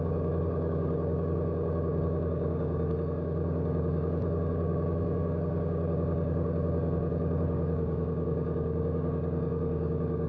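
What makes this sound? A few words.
car engine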